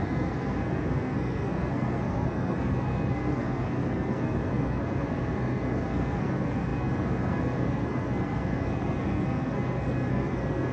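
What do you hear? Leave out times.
Emergency vehicles' engines idling in a steady low drone.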